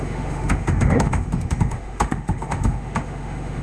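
Typing on a computer keyboard: a quick run of key clicks lasting about two and a half seconds, as a short terminal command is entered.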